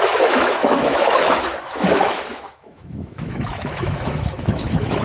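Shallow creek water splashing and sloshing, as a hiker wades through it. It drops out briefly about halfway, then comes back heavier and lower.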